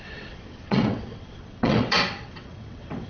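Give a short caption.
Steel leaf spring leaves and C-clamps being handled on a workbench.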